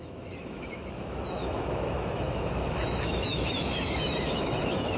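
Outdoor nature ambience fading in: a steady background hiss with small birds chirping, the chirps growing busier from about three seconds in.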